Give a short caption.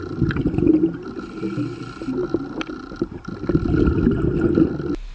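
Underwater sound: dense low gurgling and bubbling with scattered clicks and a faint steady high whine.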